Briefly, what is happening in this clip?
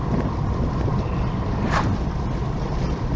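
Steady road and engine noise of a car driving at about 50 to 55 mph, heard from inside the cabin.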